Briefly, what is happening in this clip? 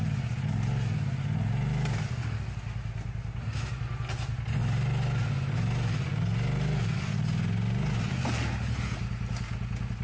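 Side-by-side UTV engine revving in repeated rising and falling surges as the machine crawls up a rock ledge.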